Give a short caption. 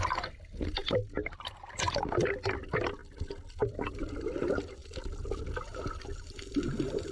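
Water gurgling and rushing around an underwater camera, with a steady low rumble and many irregular clicks and knocks.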